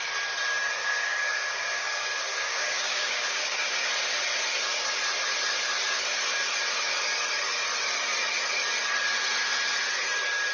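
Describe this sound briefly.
Hair dryer running steadily: a constant rush of air with a thin high motor whine.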